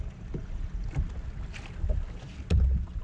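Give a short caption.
Choppy water slapping against a bass boat's hull in irregular knocks, over a steady low rumble of wind on the microphone.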